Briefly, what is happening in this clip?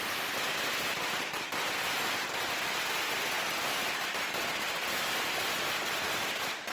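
A long string of firecrackers laid along the road going off.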